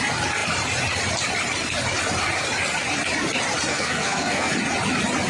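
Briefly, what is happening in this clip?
Heavy rain and floodwater making a steady hiss, with a few faint ticks.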